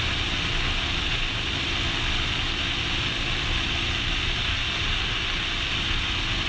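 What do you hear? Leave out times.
Motorcycle engine running at road speed, its pitch shifting a few times, under steady wind rush on a GoPro microphone.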